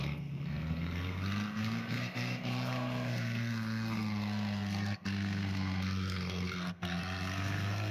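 Jeep CJ7's engine running hard under load as it pulls through deep mud, its pitch rising and then easing back down, with two brief moments where the sound cuts out.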